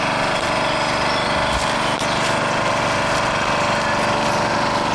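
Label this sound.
engine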